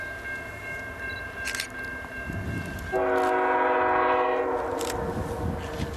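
A diesel locomotive's multi-chime air horn on an approaching freight train sounds one blast of about a second and a half, about three seconds in, and trails off in an echo.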